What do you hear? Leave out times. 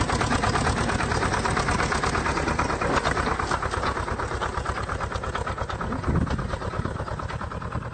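Swaraj 724 tractor's two-cylinder diesel engine running under load in first gear while it pulls a disc harrow, with a fast, even firing rhythm.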